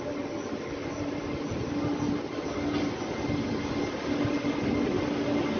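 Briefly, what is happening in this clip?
Trenitalia ETR 104 electric multiple unit running slowly into the station, growing louder as it approaches, with a steady hum over the running noise.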